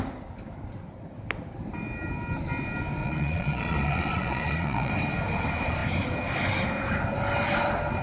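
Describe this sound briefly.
A single-car light rail train passing through a road intersection among car traffic, with a steady rumble of wheels and road noise.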